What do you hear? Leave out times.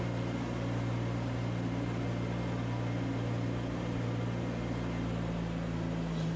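Small farm loader's diesel engine running as it drives along a barn alley pushing manure with a scraper blade.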